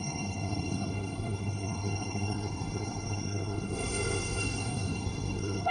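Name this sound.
locomotive horn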